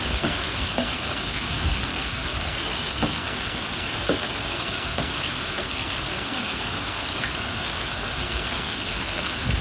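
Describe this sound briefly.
Heavy rain mixed with hail pelting wet paving stones.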